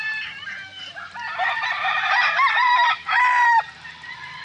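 Gamecock roosters crowing, several crows overlapping at different pitches, the loudest coming about two to four seconds in.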